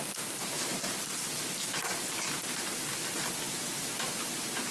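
Dry hay crackling as a guinea pig roots and nibbles in it: faint, irregular ticks and crackles, the loudest about two seconds in.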